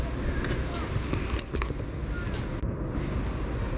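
Low, steady rumble of wind on the microphone, with a couple of light knocks about one and a half seconds in.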